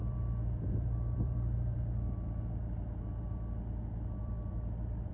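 Heavy diesel truck engine running steadily while its reversing alarm beeps about once a second, a single repeated tone: the truck is in reverse, backing up.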